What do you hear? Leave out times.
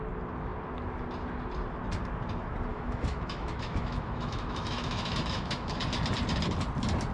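Bicycle riding along a trail with low wind and rolling rumble on the camera microphone.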